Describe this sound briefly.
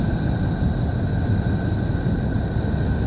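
Electromagnetic space recording presented as the sound of Neptune: a steady static-like hiss over a low rumble, like someone breathing heavily down a phone line, with two steady high tones and a slow swell in loudness.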